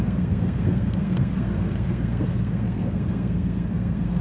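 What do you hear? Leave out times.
Engine and road noise of a moving passenger vehicle heard from inside its cabin, a steady low drone with a hum, starting after a moment of silence.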